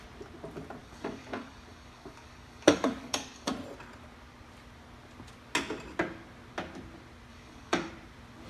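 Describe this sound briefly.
Steel tool-holder parts being handled: a handful of sharp clinks and knocks as the holder, with its stainless steel extension and a collet fitted on as a heat sink, is picked up and set into the shrink-fit machine.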